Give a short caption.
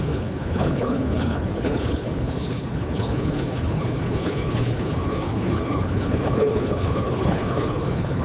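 PCC streetcar rolling along the rails and through a curve, its wheels rumbling and clacking over the track.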